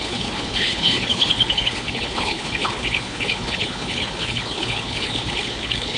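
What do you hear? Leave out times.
Birds chirping and calling in a dense, continuous chorus over a steady background hiss.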